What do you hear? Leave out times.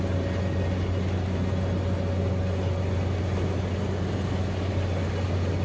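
Gleaner R75 combine's diesel engine running steadily with an even low hum.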